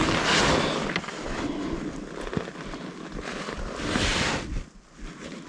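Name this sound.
handling noise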